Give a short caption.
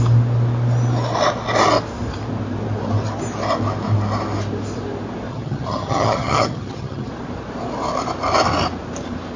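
Hand carving gouge cutting into walnut.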